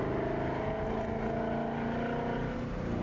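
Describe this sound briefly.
Ford Mustang's engine and exhaust heard from inside the cabin, running loud under load at highway speed, its pitch rising and falling several times over steady road noise.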